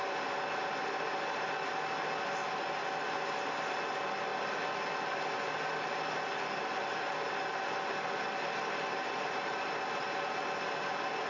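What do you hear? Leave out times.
Metal lathe running steadily with a steady whine, its chuck turning a Dunlop disc-brake piston while the cutting tool is hand-fed slowly into the work.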